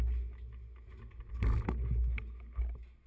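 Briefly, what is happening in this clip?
A mountain bike is handled on metal scaffolding steps, with scattered knocks and clanks.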